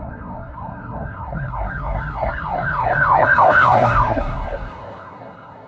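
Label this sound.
police siren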